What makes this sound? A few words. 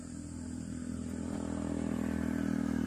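vehicle engine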